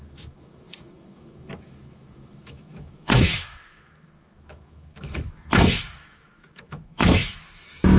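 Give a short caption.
Pneumatic framing nailer driving nails into 2x4 framing: a few light knocks.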